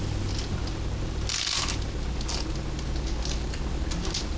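A brief crinkle of a paper fast-food wrapper about one and a half seconds in, with faint small rustles and ticks over a low steady hum.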